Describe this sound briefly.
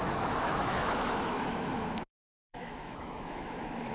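Motor vehicles passing close by.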